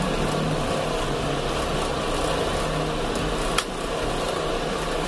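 Steady background hum and hiss, with a single sharp click about three and a half seconds in.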